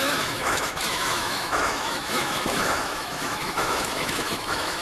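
Alta Redshift MXR electric dirt bike riding on a trail, its drive chain and sprockets clattering and whining with no engine sound, with a few irregular knocks.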